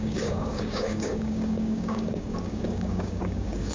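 Close-up eating sounds of a bite taken from a toasted chicken lavash wrap and chewed: small irregular mouth clicks and smacks over a steady low hum.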